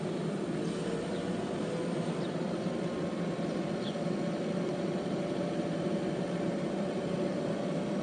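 A car driving along an asphalt road, heard from inside the cabin: steady engine hum and tyre noise, with the engine note rising slightly about half a second in.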